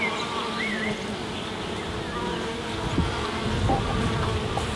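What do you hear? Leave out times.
Honeybees humming steadily from an open hive as its frames are worked.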